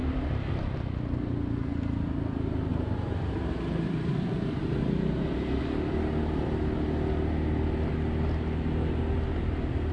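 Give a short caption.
City road traffic: vehicle engines running steadily, their pitch shifting as they speed up and slow down, with other vehicles passing now and then.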